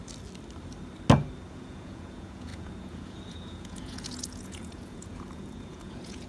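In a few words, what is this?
knock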